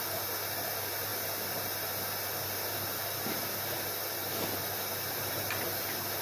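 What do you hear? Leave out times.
Haier 7.5 kg front-loading washing machine running a wool cycle: a steady low hum under a constant hiss.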